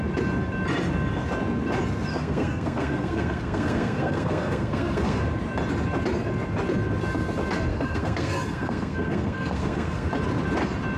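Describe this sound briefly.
Huron & Eastern freight train cars rolling steadily past: a continuous clatter of wheels over the rail joints, with a thin, steady high ringing tone held above it.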